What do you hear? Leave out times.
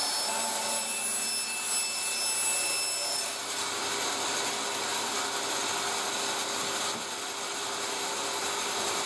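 Floor-standing bandsaw running and cutting a long curve through a wooden sheet, a steady sawing noise throughout.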